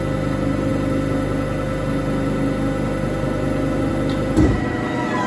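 Amada APX 103 CNC hydraulic press brake running with a steady hum, and a single thump about four seconds in.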